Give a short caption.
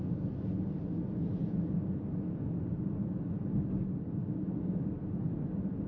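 Cabin noise of a 2023 BMW X7 M60i with its twin-turbo V8 cruising at steady speed: an even low hum of engine and tyres on the road.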